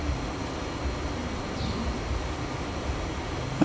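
Steady background noise: a low rumble with faint hiss and no distinct events.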